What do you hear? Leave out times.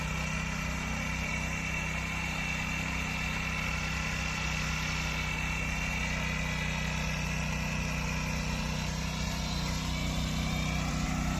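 Small petrol engine of a power weeder running steadily as its rotary tines churn through the soil.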